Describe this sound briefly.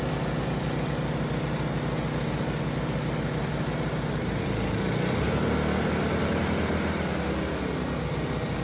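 Two Honda inverter generators running on natural gas under an electric load.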